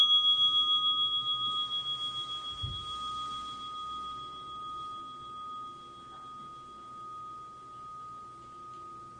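A meditation bell struck once, leaving a long ring with a slow, even pulsing that fades away slowly. It is the signal that ends the sitting period. A soft low thump comes about two and a half seconds in.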